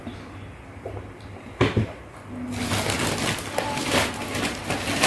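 Two quick knocks, like a plastic cup set down on a wooden table, then a plastic bag crinkling and rustling continuously as a gloved hand handles it.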